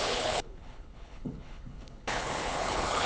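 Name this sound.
steam iron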